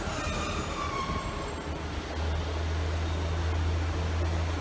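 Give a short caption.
Class 153 diesel multiple unit running past close by, its underfloor diesel engine giving a steady low drone over rumbling wheels.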